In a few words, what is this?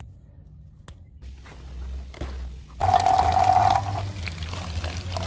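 water splashing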